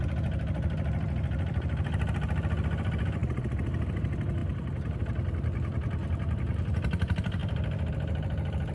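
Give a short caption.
Single-cylinder diesel engine of a two-wheel walking tractor running steadily as it drives along a dirt track.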